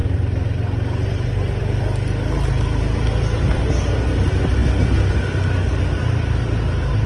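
Honda motor scooter running at low speed, a steady low engine hum under a haze of road and traffic noise.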